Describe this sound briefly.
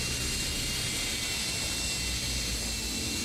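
Falcon 3D electric RC helicopter spooling up.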